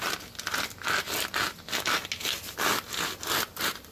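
Granular cat litter crunching and scraping under a shoe sole as it is ground back and forth into a stained concrete slab, a run of short, irregular scrapes several a second.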